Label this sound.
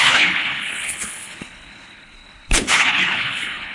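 rifle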